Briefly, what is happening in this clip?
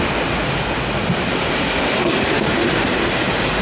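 Matterhorn Gotthard Bahn metre-gauge train rolling past along the platform.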